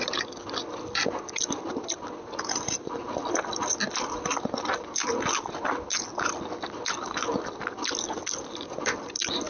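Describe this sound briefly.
Close-miked chewing and slurping of chow mein noodles: a steady run of irregular wet mouth clicks and smacks.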